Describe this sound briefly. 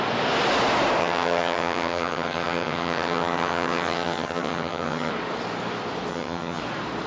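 Highway traffic passing close by.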